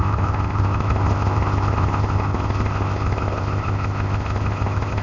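2002 Ford Power Stroke 7.3 V8 turbo-diesel idling with a steady low pulse, misfiring on one bank. A failing number 8 injector has made the injector driver module shut down the whole bank that injector sits on.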